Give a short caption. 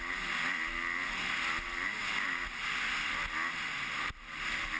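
Motocross bike engine heard from an on-board camera, revving up and down continuously as the rider accelerates and shifts around the track.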